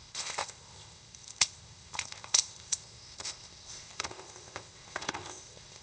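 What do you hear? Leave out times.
Dry firewood sticks handled and laid into a clay-lined bucket stove to build a small fire: scattered sharp clicks and knocks of wood against wood and against the stove.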